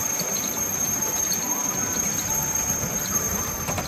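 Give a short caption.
Children's miniature park train rolling along at speed: a steady rumble of the ride with a high-pitched whine held throughout.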